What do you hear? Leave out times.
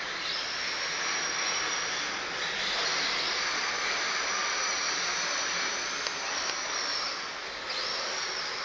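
RC drift car's small electric motor whining high, revving up and dropping off over and over with the throttle, over the hiss of tyres sliding on concrete.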